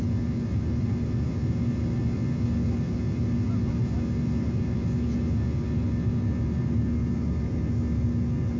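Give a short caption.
Airliner cabin noise during the climb after take-off: the underwing jet engines and the airflow make a steady low rumble with a steady hum over it.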